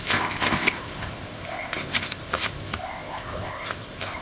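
Light, irregular clicks and rustles of hands dropping and pressing bark-chip mulch onto the potting soil of a houseplant pot, with a small cluster of clicks about half a second in.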